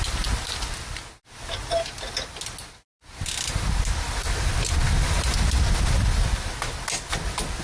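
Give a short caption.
Metal hand tools clinking and clicking against the front brake caliper and its bolts during brake work on a car.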